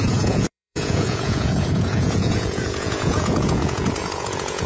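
Gasoline chainsaw running, mixed with heavy rumble on the microphone; the sound cuts out completely for a moment about a second in.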